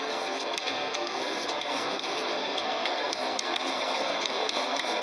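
Steady, even background hiss with a few faint clicks scattered through it.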